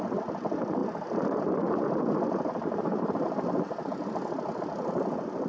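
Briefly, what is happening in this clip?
An aircraft engine running, a rough noise that swells and fades.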